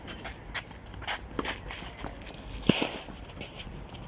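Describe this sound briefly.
Tennis rally on a clay court.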